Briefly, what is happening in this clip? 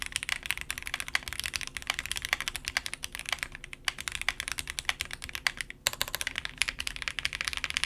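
Typing on a Zoom 65 mechanical keyboard fitted with stock, unlubed Akko Jelly linear switches on a polycarbonate plate with no PE sheet, under GMK keycaps. It is a fast, steady run of keystroke clacks with a few short pauses.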